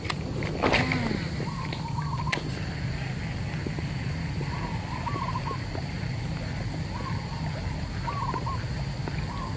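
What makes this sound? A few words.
bird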